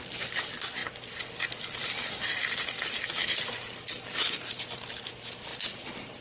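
A screw being backed out of a freshly self-threaded hole in plastic: faint scratching and creaking as it turns, with a few sharp clicks.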